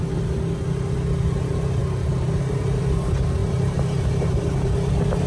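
Polaris RZR side-by-side's engine running steadily as it cruises, a constant drone.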